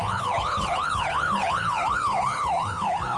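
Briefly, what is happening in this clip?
Police motorcycle sirens.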